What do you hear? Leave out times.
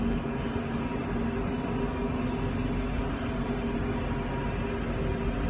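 Steady hum and rumble of an incline railway's cable haulage machinery running, its large bullwheels turning the hauling cable, with a few steady tones held throughout.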